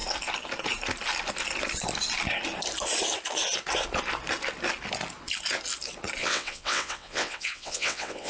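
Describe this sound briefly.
Close-miked eating sounds: noodles in clear broth being slurped and chewed, with many quick wet mouth smacks.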